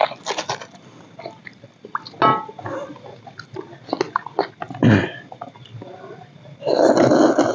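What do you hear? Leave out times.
Two people eating noodles from plastic bowls: utensils clicking and scraping on the bowls and chewing.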